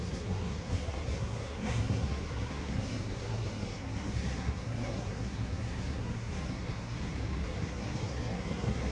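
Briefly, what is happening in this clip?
Moscow Metro 'Rusich' train accelerating away from a station, heard from inside the car.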